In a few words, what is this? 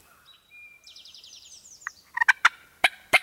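turkey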